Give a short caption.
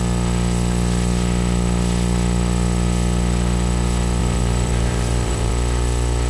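Steady electrical buzz: a mains hum with many even overtones, unchanging throughout, carried on the broadcast audio feed.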